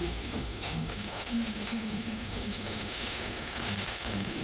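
Vegetables sizzling on a hot cast-iron griddle over a portable gas burner. The sizzle grows louder about a second in, with crackling near the end as a pat of butter goes onto the hot plate.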